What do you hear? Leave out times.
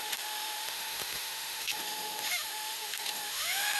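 In-car dashcam sound of a drive played back at sixteen times speed: the engine and road noise are pushed up into high whines and chirps that glide up and down, over a steady hum-like tone, with scattered sharp clicks.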